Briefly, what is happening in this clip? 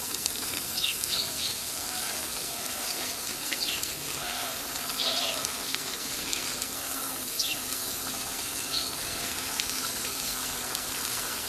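Birds calling outdoors, many short high chirps scattered through.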